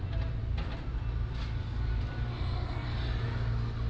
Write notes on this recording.
Site construction sound, traffic sound, Binaural recordings, Sony PCM D100+ Soundman OKM II